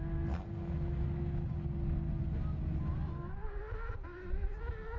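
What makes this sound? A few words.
race car engine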